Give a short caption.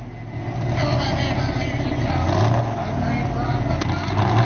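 Single-engine modified pulling tractor under full power hauling a weight-transfer sled.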